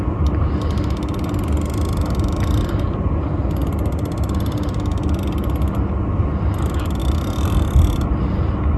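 Fishing reel being wound in, a fast fine ratcheting tick, in three spells with short pauses between them, over a low steady rumble.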